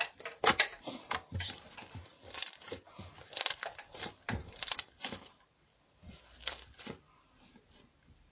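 Red slime squeezed and kneaded by hand on a tabletop: a quick run of sticky crackles and squelching pops. It thins to a few quieter pops about five and a half seconds in.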